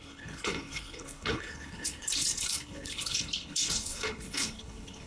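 Water poured over a mint-and-lemon paste in a stainless-steel mesh strainer, trickling and dripping through into a glass jar, with a few sharp clicks.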